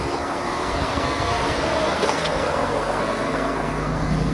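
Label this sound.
car engine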